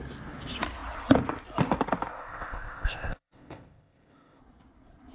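Skateboard wheels rolling on a concrete slab, then a sharp pop about a second in followed by several quick board clacks as a flat-ground trick is tried. The sound cuts off suddenly about three seconds in, and rolling starts again near the end.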